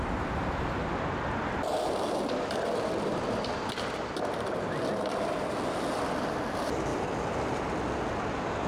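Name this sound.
skateboard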